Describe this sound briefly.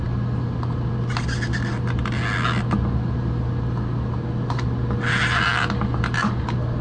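Plastic Single-8 film cartridge handled and slid against the camera's film compartment: four short scraping, rustling noises spread through, over a steady low hum.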